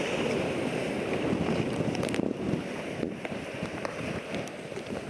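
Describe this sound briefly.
Wind buffeting the microphone over choppy open water, with waves splashing and sloshing.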